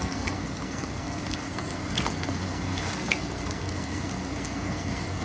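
Raw chicken wings being tossed and mixed in a liquid marinade in a pan: faint wet sloshing and dripping with scattered small clicks, over a low steady hum.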